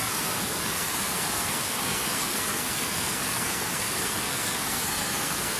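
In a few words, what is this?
noise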